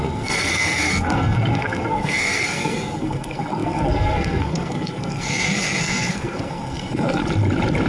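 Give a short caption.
Scuba diver breathing through a regulator underwater.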